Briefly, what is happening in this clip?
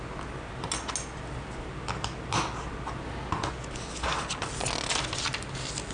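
Plastic Lego pieces clicking and clattering irregularly as they are handled and pressed together by hand, sometimes in quick runs of clicks, over a faint steady low hum.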